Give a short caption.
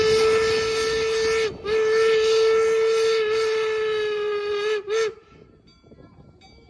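Steam whistle of an approaching replica 1869 steam locomotive.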